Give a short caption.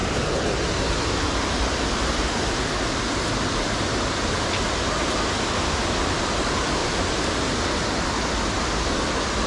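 Waterfall: a steady, loud rush of falling water that stays even throughout.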